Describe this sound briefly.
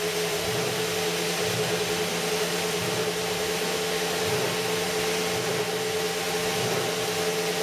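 Mercedes-AMG F1 W07 Hybrid's turbocharged V6 running stationary.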